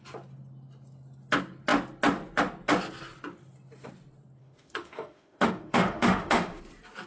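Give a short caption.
Hammer striking a metal chimney pipe in quick runs of blows with pauses between, each blow ringing.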